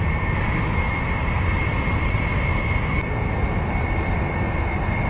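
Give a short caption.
Jet airliner engines running, heard from beside the airfield: a steady broad rumble with a constant high whine over it. The sound shifts abruptly several times, as one aircraft gives way to another.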